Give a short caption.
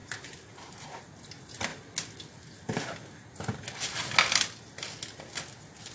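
Hands rubbing salt into raw chicken pieces in a plastic bowl: irregular rustling and scraping handling noises.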